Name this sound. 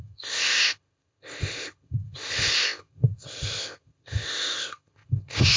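barn owlet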